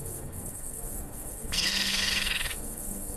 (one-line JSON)
{"title": "Tangará, Rio Acima - MG, 34300-000, Brasil - Baby pionus (parrots) screaming", "date": "2021-02-17 13:59:00", "description": "2 baby pionus (parrots) screaming on the roof in the interior of Minas Gerais, Brazil.\nTwin sound: neighing horse\nRecorded by a MS Setup Schoeps CCM41+CCM8\nin a Cinela Windscreen Pianissimo\non a MixPre-6 – Sound Devices Recorder", "latitude": "-20.11", "longitude": "-43.73", "altitude": "1086", "timezone": "America/Sao_Paulo"}